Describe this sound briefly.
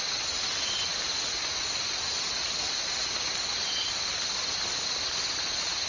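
Steady high-pitched drone of forest insects.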